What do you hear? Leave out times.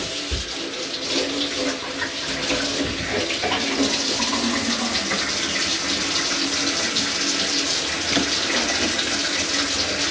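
Water running steadily from a kitchen faucet into the sink, an even splashing hiss with no break.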